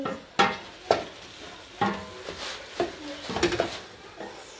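A wooden spoon stirring chopped molokhia leaves in a stainless steel pot, knocking against the pot's sides about half a dozen times.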